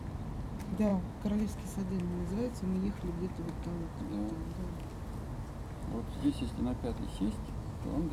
Praha, jewish cemetery
at the grave of Franz Kafka, russian scientists discuss about where they are and where to go.